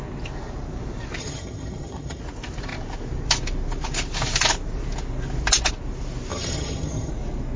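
Scattered sharp clicks and handling noises from a ThinkPad laptop's CD drive as the disc is taken out, the loudest click about five and a half seconds in. A low steady rumble runs under it.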